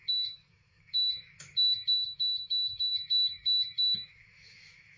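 Electric hob's touch controls beeping as they are pressed: two single short beeps, then a quick run of about nine at roughly four a second as a setting is stepped through. A faint steady high whine runs underneath and breaks off twice.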